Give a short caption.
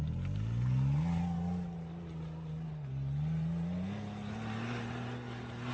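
Off-road 4x4's engine revving hard under load as it climbs a trail obstacle.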